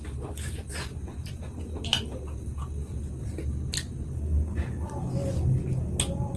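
Sounds of people eating by hand: chewing and lip smacks heard as sharp clicks scattered about once a second, with soft handling of food on metal plates.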